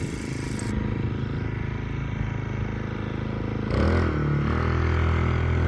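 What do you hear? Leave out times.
Small Chinese four-stroke outboard motor, a Honda clone rated 4 hp, running under way.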